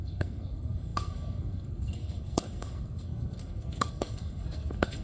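Ball being hit back and forth in a racket-sport rally: about seven sharp pops at uneven intervals, some with a short ringing tone, over a steady low rumble.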